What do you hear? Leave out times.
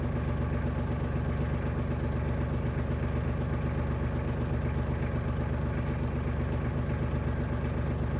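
Tractor engine running steadily, with no change in speed.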